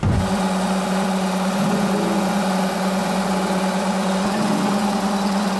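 Work Sharp electric knife sharpener running steadily, its motor humming with a grinding hiss as a knife blade is held against the abrasive belt. It comes on suddenly just after the start.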